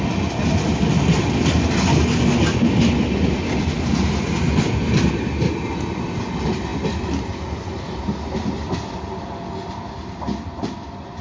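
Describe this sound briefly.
Passenger coaches of an express train rolling past, with rapid clickety-clack of wheels over the rail joints.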